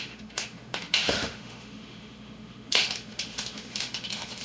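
A plastic tub of whipped topping being opened and handled: scattered crackles and clicks of the plastic lid and seal. There is a louder crunch with a low thump about one and a half seconds in and another sharp crunch about three seconds in.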